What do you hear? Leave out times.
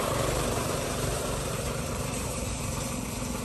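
Walk-behind concrete power trowel's small petrol engine running steadily while its rotating blades float the wet slab, the loudness swelling and easing a little as the machine is steered.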